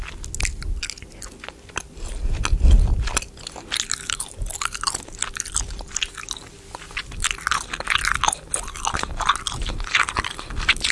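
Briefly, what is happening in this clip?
Close-miked ASMR mouth sounds: rapid wet clicks and smacks of lips and tongue, with a few soft low thumps on the microphone.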